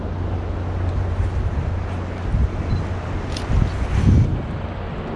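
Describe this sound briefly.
Wind buffeting an action camera's microphone in uneven gusts.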